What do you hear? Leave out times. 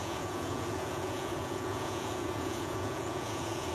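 Steady roar of jet aircraft turbines running on the ground.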